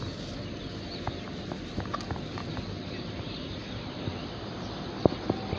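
Steady outdoor background hiss in a garden, with a few faint clicks and two sharper knocks near the end from litter being handled.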